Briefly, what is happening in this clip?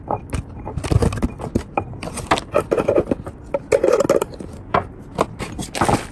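Dried fruit pieces dropped and pushed by hand into a small glass jar, clinking and rattling against the glass, with crinkling of plastic packaging between handfuls.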